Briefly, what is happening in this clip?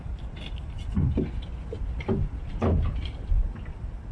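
Irregular knocks and thuds on the deck and fittings of a fishing boat at sea, over a steady low rumble of wind and water.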